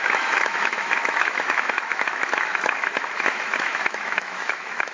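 Audience applauding, a dense steady clapping with sharp individual claps close by, easing slightly near the end.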